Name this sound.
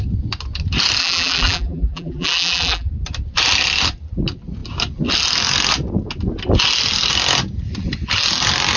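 impact wrench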